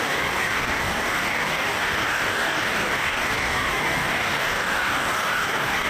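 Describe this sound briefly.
Steady rush of airflow over a small tail-mounted camera, mixed with the Van's RV-8's engine and propeller on landing approach.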